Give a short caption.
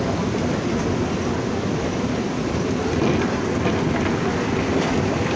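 Steady engine and road noise heard from inside a vehicle driving on a wet road in heavy rain.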